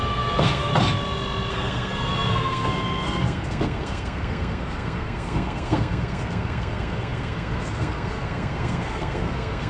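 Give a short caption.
Running sound aboard a Keio 7000 series electric train: a steady low rumble with rail-joint clicks.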